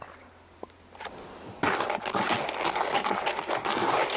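Carp groundbait pellets of mixed sizes being stirred in their liquid additive. A dense, irregular rattling and crunching starts about halfway through, after a few faint clicks.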